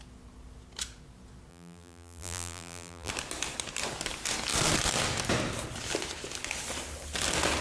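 Scissors cutting open a plastic mailer bag, with the plastic crinkling and rustling as it is handled. A single click comes about a second in; the cutting and crinkling start about two and a half seconds in and are loudest around the middle.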